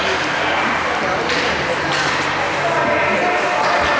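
Overlapping spectator chatter and calls in an indoor ice rink, with no clear words, and a few sharp clacks from the play on the ice.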